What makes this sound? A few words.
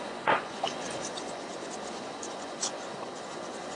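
toothbrush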